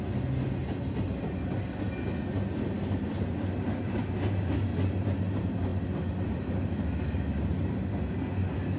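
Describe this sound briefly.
Freight cars rolling past at close range: a steady rumble and rattle of steel wheels on rail, with clicking over the rail joints and a faint high wheel squeal.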